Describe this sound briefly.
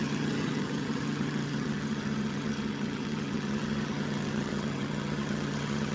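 Carlton SP7015 TRX tracked stump grinder running at working speed while its cutter wheel grinds a stump.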